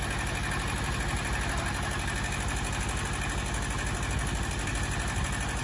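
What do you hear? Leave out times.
Gutbrod 2600 DAS compact tractor's engine running steadily while it powers the Geo BH5R rear backhoe.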